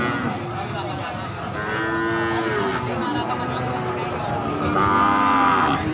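Goats bleating three times over steady background noise: a call right at the start, another about one and a half seconds in, and a louder one near the end.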